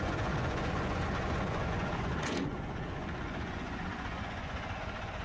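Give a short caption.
Mercedes-Benz 1622 tipper truck's diesel engine idling steadily.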